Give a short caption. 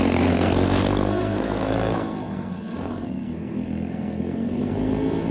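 Race karts' small engines running hard at racing speed around a short oval.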